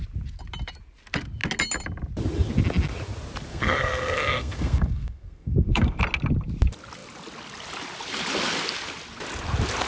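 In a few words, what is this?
sheep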